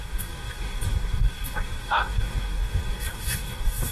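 A few faint, scattered clicks from working a computer's keys or mouse while a config file is edited.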